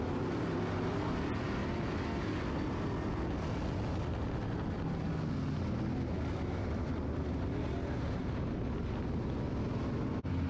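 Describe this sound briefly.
Dirt late model race car's V8 engine running at low track speed, heard from inside the cockpit, its note rising and falling through the corners.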